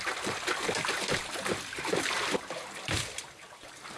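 Water sloshing and splashing as a plastic mesh basket of fresh shrimp is shaken in a tub of water, sifting the shrimp from the small fish caught with them, with a run of small clatters and one sharp knock about three seconds in.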